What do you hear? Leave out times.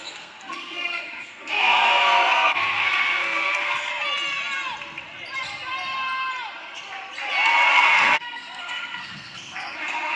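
Live game sound in a gymnasium: a basketball being dribbled on the hardwood court under players' and spectators' shouting. Several short louder bursts of crowd noise come through.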